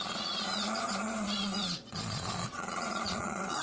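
Small dog growling low and steadily with a toy held in its mouth, guarding it from its owner. It growls in two long stretches with a brief break about halfway through.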